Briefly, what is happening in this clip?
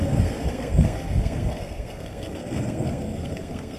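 Footsteps and gear rustle of a player moving quickly over a concrete floor.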